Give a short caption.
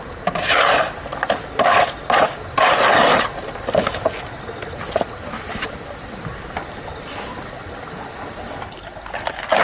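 Trowel scraping and smoothing wet cement over a slab, in quick strokes.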